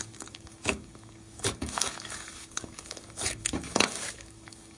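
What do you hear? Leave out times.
Hands kneading, squeezing and stretching a large mass of thick slime: irregular squishes and quick crackling pops, in short clusters with quieter gaps between.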